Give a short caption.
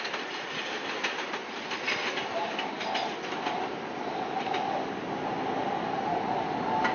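New York City subway trains, an R160 and an R68, rolling slowly into the station over switches.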